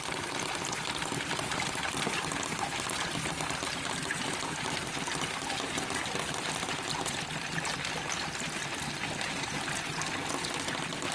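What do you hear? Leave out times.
Steady, vigorous bubbling and fizzing of water as a 354-plate HHO (hydrogen-oxygen) electrolysis generator puts out gas at high output.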